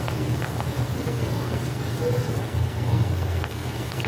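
Mustard seeds, garlic and ginger sizzling in hot mustard oil and ghee in a kadhai: a steady crackling sizzle with a few sharp pops, two of them near the end.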